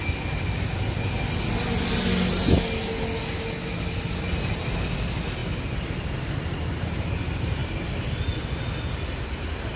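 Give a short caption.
Road traffic: a steady low rumble.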